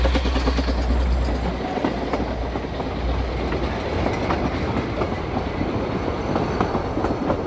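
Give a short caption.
Narrow-gauge steam locomotive working a train toward and past, its rapid exhaust beats growing steadily louder.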